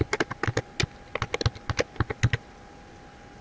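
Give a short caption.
Computer keyboard typing.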